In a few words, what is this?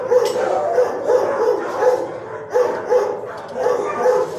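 dog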